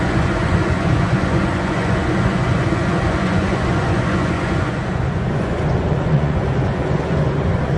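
Industrial UV curing tunnel and its powered roller conveyor running: a steady machine drone and whir with a low hum underneath. The hiss at the top softens a little about four and a half seconds in.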